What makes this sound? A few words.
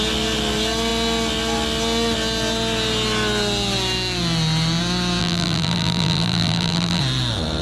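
chainsaw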